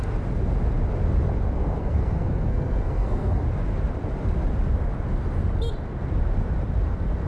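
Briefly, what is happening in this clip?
Riding a motor scooter through traffic: a loud, steady wind rush on the action camera's microphone over the scooter's running engine and the surrounding road traffic.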